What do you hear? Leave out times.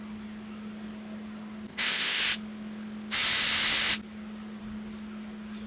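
MIG welder arc laying two short tack welds on steel tubing.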